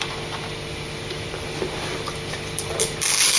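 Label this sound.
velcro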